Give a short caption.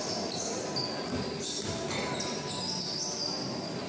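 Basketball game in a gym: a ball bouncing on the court over a steady din of crowd and players, with many short high-pitched squeaks.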